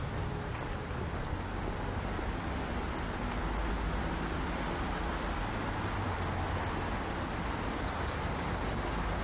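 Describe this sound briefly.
City street traffic: motor vehicles' engines and tyres rumbling past.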